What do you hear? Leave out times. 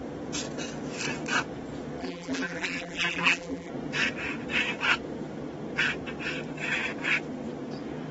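Posca paint marker drawing on paper: faint, short scratchy strokes, one after another, as outlines are traced around small painted squares, over a low steady room hum.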